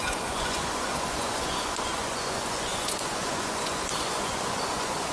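Steady faint background hiss with a few small sharp clicks of light handling at a metal pan and a glass jar, the sharpest about three and a half seconds in.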